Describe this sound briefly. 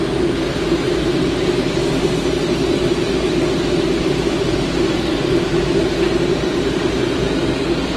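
Steady roar of a glassblower's bench torch flame together with the hum of the bench exhaust fan, running without a break.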